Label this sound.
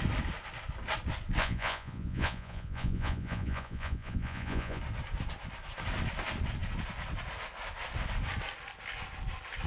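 cat food box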